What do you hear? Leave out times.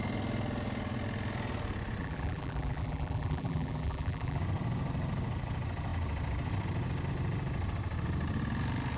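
ATV V-twin engine running close to the rider as it rides a trail, its pitch rising and falling with the throttle.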